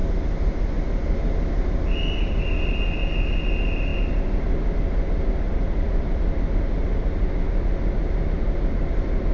Staničné námestie, Košice-Staré Mesto, Slovakia - Trains at Košice Station
Train to Bratislava headed by diesel locomotive is leaving the station. Electric locomotive idling at the same platform. Short communication of station dispatcher and station announcement.
Východné Slovensko, Slovensko, 15 September